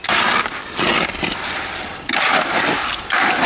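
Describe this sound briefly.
Wet concrete mix with gravel in it being stirred by hand in a plastic five-gallon bucket.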